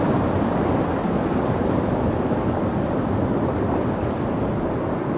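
River rapids: white water rushing steadily.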